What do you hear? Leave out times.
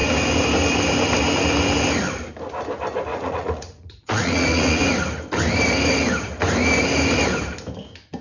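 Electric mini chopper crushing cornflakes into crumbs.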